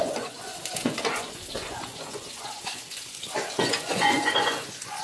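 Pieces of pork rib sizzling in a frying pan in oil and the excess water that is still cooking off, with a spatula stirring and scraping them in short clicks.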